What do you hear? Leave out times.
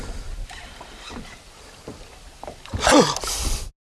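Water lapping against a fishing boat's hull.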